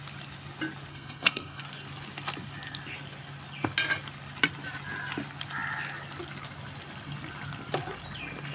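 Jackfruit pieces sizzling as they deep-fry in hot oil in a steel kadhai, with a few sharp clinks of metal tongs against the pan as pieces are lifted out.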